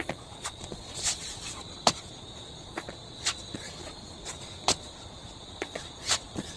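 Crickets trilling steadily, with irregular sharp taps and thumps from a man's hands and feet hitting the ground as he does burpees.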